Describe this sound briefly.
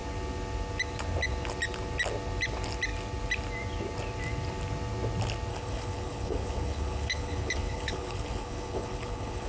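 Blacksmith lapwing giving its sharp, metallic 'tink' calls.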